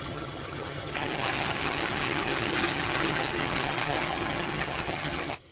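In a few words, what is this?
stream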